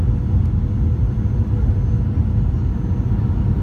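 Steady low rumble of a jet airliner heard from inside the cabin on approach: engine and airflow noise, with a faint steady hum above it.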